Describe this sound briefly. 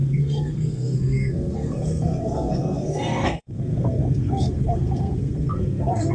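Low, steady rumble of market ambience with faint indistinct voices, recorded on a phone while walking.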